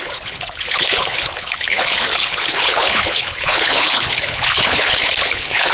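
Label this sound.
water splashing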